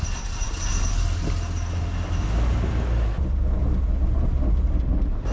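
Chevy K5 Blazer driving, a steady low rumble of engine and road, which changes abruptly twice in the second half.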